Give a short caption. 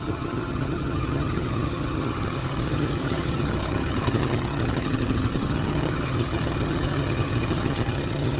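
Two-stroke dirt bike engine running on a trail ride, its pitch rising and falling as the throttle is worked.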